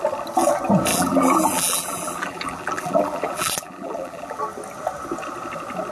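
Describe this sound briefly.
Scuba diver breathing through a regulator underwater.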